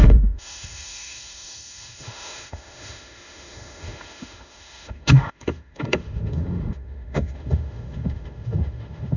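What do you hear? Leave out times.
Rolls-Royce Cullinan controls and doors being worked.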